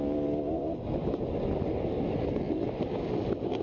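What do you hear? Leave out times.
Honda 250R all-terrain vehicle's two-stroke single-cylinder engine heard from on board, revving up and dropping back again and again as it is ridden hard around a dirt track.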